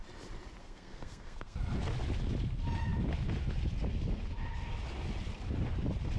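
Mountain bike riding down a wet, snow-dusted dirt trail: Vittoria knobbly tyres rumbling over the ground and the bike rattling over bumps, with wind buffeting the microphone. The rumble gets much louder about two seconds in, and two short high squeals come about a second and a half apart.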